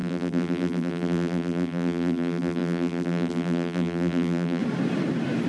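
Steady low roar inside the cabin of a Boeing 737 rolling on the ground just after landing: engine and airflow noise heard from a window seat.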